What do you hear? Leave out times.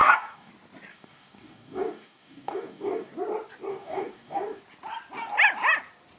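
Several dogs barking.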